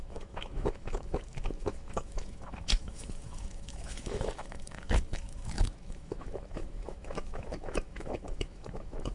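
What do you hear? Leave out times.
Close-miked eating sounds of smoked pork belly being bitten and chewed: a steady run of wet clicking chews.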